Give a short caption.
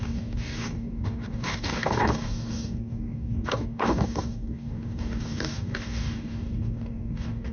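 Paper pages and inserts of a handmade junk journal rustling and crinkling as they are turned and handled, in a string of separate rustles with a few sharp paper snaps.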